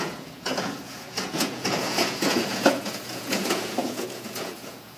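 A thin sheet-aluminium leading-edge skin for a B-17 aileron being handled and laid onto the rib frame: a busy run of metallic rattles, scrapes and flexing sounds that dies down after about four seconds.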